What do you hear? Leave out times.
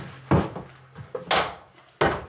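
Axe and hatchet splitting firewood on chopping blocks: a string of sharp wooden chops and thunks at an irregular pace, at times coming in quick runs.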